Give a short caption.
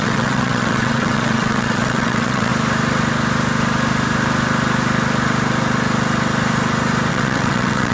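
Ride-on lawn mower engine running steadily at a constant note, with no change as the cutting-deck engagement knob is pulled: no sign of the deck's blades engaging, the deck engagement problem the machine has.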